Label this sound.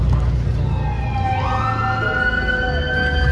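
ambulance siren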